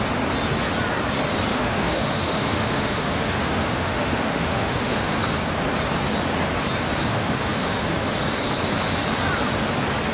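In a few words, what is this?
insects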